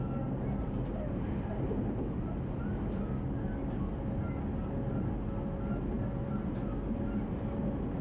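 Running noise inside a JR 209 series electric commuter train's motor car, moving along the line: a steady rumble of wheels on rail with a steady hum from the traction equipment.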